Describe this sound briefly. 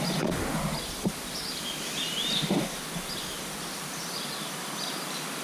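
Steady outdoor background noise.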